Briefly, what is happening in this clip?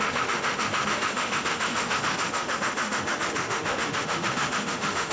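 H0-scale model steam locomotive's sound decoder chuffing in a regular rhythm.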